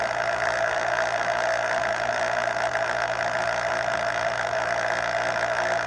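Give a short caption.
Electric citrus juicer's motor running steadily, its reamer cone spinning as an orange half is pressed down onto it; a steady whirring hum that cuts in and out abruptly.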